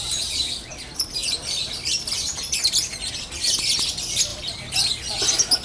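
Many caged lovebirds chirping and squawking at once in a rapid, high-pitched, unbroken chatter.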